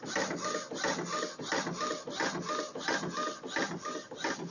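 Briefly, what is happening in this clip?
Epson WorkForce 30 inkjet printer, converted to print flatbed, printing: its print-head carriage runs back and forth with a fast, even clatter.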